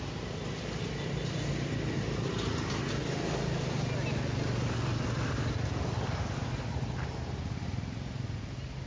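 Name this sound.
vehicle engine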